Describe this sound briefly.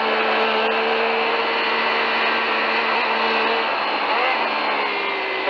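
Onboard sound of a 1983 Renault Formula 1 car's turbocharged V6 running at high revs down a straight.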